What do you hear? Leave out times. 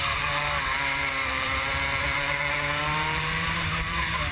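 Two-stroke racing kart engine heard close up from a camera on the kart at racing speed. Its pitch rises and falls with the kart's speed.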